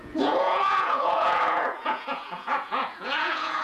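A man's loud, wordless cry with his mouth full of bread. It is held for about a second and a half from about half a second in, then breaks into shorter, choppier cries.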